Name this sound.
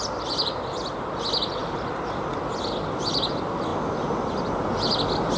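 bird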